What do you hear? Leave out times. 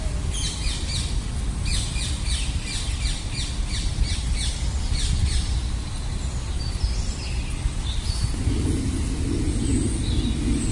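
Wild birds calling over a steady low rumble.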